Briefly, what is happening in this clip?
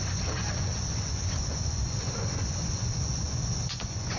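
A steady, high-pitched insect chorus that drones without a break. Bursts of rustling and a few sharp knocks from gear being handled come over it.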